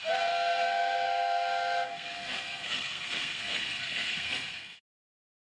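A steam locomotive's chime whistle sounds a chord of several notes together for about two seconds, then breaks off into a hiss of steam. The hiss stops suddenly about four and a half seconds in.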